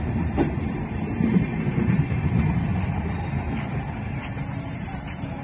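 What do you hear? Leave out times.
Passenger train coaches rolling past on the rails as the train pulls out, a steady low rumble of wheels with a few sharp clicks.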